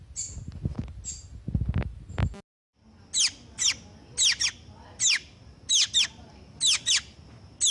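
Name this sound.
bird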